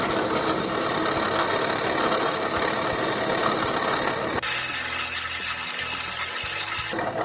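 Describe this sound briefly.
Drill press running, spinning a bolt head against 1000-grit sandpaper to sand it smooth: a steady motor hum mixed with the rasp of abrasive on metal.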